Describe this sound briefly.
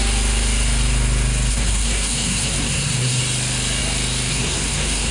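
Handheld electric sheep-shearing clippers running steadily as they cut through fleece, a continuous motor hum with a hiss over it.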